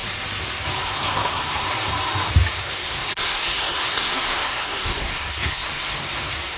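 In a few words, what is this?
frying onions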